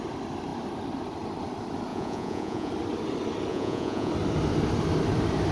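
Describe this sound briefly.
PACCAR MX-13 inline-six diesel of a semi truck idling steadily, heard from inside the cab.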